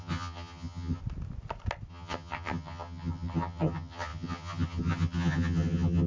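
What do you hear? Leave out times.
Plastic blister packaging of a small toy horse being crinkled, clicked and picked at by fingers as it is worked open, with irregular dull bumps of handling.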